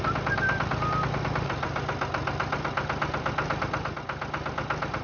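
Tractor engine idling with a steady, rapid chugging knock of about ten beats a second.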